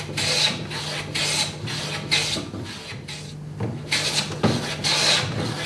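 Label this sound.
hand plane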